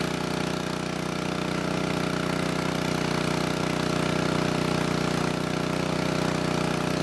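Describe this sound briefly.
Small engine-driven water pump running steadily at a constant speed while it pumps water out of the stream.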